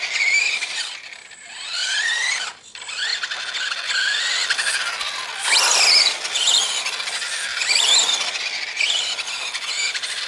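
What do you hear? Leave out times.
Radio-controlled scale model car's drive motor and gears whining, the pitch rising and falling over and over as it speeds up and slows down.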